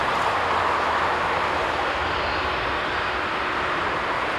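Jet engine noise from an Airbus A321-231's IAE V2500 turbofans at low taxi thrust as the airliner rolls slowly toward the runway: a steady, even hiss with no rise in power.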